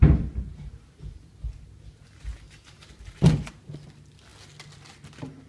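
Objects being handled on a worktop: two sharp knocks about three seconds apart, with small clicks and a faint crinkling rustle near the end.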